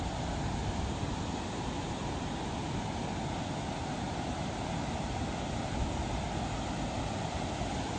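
Water pouring over the stepped spillway of a dam weir, a steady, unchanging rush.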